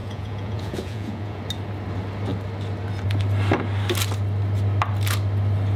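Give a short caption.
A silicone spatula stirring and scraping thick cake batter in a glass mixing bowl, with scattered clicks and taps against the glass.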